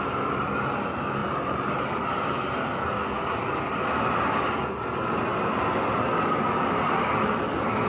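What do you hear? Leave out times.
Propane weed-burner torch running at full flame against a log, a steady loud hiss.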